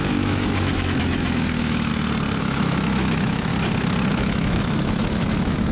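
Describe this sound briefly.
Racing go-kart's single-cylinder four-stroke engine running hard under the onboard camera, its pitch rising and falling as the kart brakes into corners and accelerates out.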